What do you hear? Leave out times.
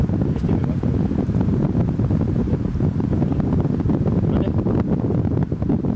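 Wind buffeting the microphone: a loud, continuous low rumble with no break.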